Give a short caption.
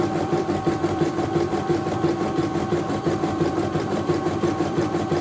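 CNY E900 computerized embroidery machine stitching a design, the needle running in a fast, even rhythm.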